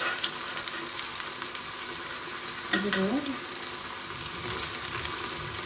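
Bread-crumb-coated paneer cheese balls deep-frying in oil in a kadai: a steady sizzle with many small crackling pops.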